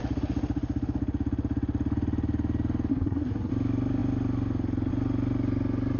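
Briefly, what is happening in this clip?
Quad (ATV) engine running steadily under the rider, heard from onboard.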